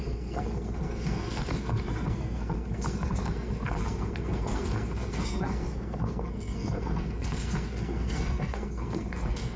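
Small puppies playing tug-of-war with a braided rope toy: an irregular patter of scuffling, scrabbling taps as they pull and tumble on the pad, with the odd small puppy noise.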